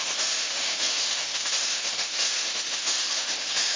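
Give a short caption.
Spray gun of a pressurised foam wash tank hissing steadily as it sprays thick foam.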